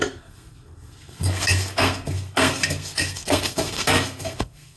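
Stainless steel pestle pounding garlic cloves in a steel mortar: a run of sharp, ringing metallic clinks, about three or four a second, starting about one and a half seconds in and stopping shortly before the end.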